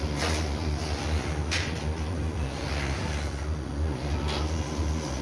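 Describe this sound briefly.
Machinery of an automated flatbread oven line running.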